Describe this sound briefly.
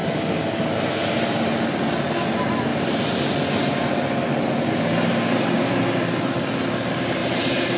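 Hovercraft running on the water: a steady propeller-and-engine drone from more than one craft at once, its pitch drifting slightly up and down as they move.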